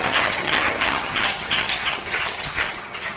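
Congregation applauding, the clapping gradually dying away.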